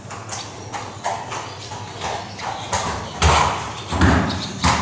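Hoofbeats of a horse being led at a walk on arena sand footing: a run of soft, irregular steps, with three louder, heavier thuds in the second half.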